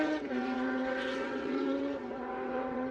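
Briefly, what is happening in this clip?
Car engine being driven hard on a race circuit. Its pitch sinks.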